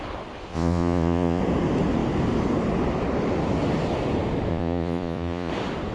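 Ocean surf washing onto the beach with wind buffeting the microphone: a loud, even rushing noise that jumps up sharply about half a second in and eases off slowly toward the end.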